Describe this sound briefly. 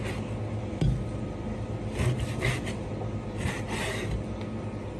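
Cleaver cutting beef shank into big chunks on a plastic cutting board.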